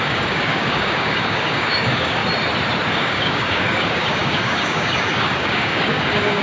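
Steady rushing noise of flowing river water. From about halfway through, faint quick high chirps repeat a few times a second.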